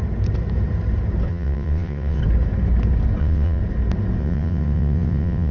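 Car driving slowly along a paved road, heard from the vehicle: a steady low rumble of engine and tyre noise.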